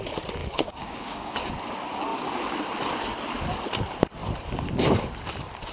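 Wind buffeting and rustling on an action camera worn by a runner running hard uphill over wet grass. Sharp knocks come several times as the camera jolts with the strides.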